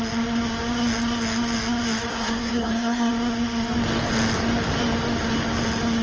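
Blade 350 QX quadcopter's electric motors and propellers running in flight, a loud steady buzz heard through the camera on its airframe. About three and a half seconds in, the buzz turns rougher and less even for a second or so, then steadies again.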